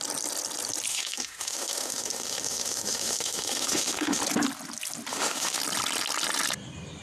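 A stream of water running and splashing into a metal bucket full of cloths being rinsed, with louder sloshing around four seconds in as a hand stirs the cloth. The flow stops suddenly near the end.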